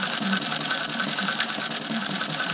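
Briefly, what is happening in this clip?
Bob Shores 'Little Angel' model hit-and-miss engine, a tiny single cylinder of half-inch bore, running steadily with a fast, even string of sharp pops. The hit-and-miss governor is not connected, so it runs continuously instead of coasting between firings.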